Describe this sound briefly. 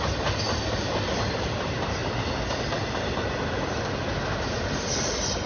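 Double-stack container train's well cars rolling past at close range.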